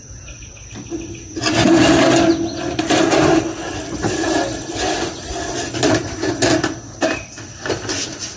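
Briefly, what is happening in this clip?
Sheet-metal roof rake trim clattering and scraping as it is handled against the edge of a metal roof.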